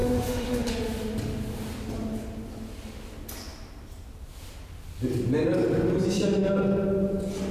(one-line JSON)
{"title": "Namur, Belgium - Emines bunker", "date": "2017-11-19 14:50:00", "description": "Some students are making a short film, in the called Émines bunker. There's a lot of underground bunkers near the Namur city. Students are talking about their project in a wide room, with a lot of reverb. Bunker is abandoned since the WW2.", "latitude": "50.51", "longitude": "4.85", "altitude": "187", "timezone": "Europe/Brussels"}